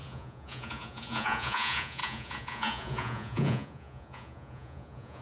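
Things being handled and put away in a cabinet: light clatters and knocks, busiest about a second in, with a louder thump about three seconds in.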